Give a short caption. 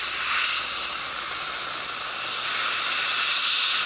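Dental air-water syringe spraying water onto the teeth to rinse off blue etching gel before the braces are bonded.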